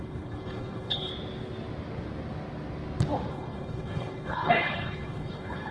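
Futsal ball kicked on an indoor pitch: a sharp knock about half a second in and a harder kick about two and a half seconds in. Near the end a short, high shout from a player rises above the background hum of the hall.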